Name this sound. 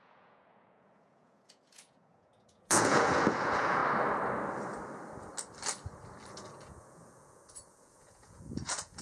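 rifle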